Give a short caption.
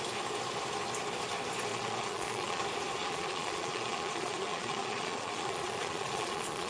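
Steady sound of moving water from a turtle tank's running filter and mist fogger.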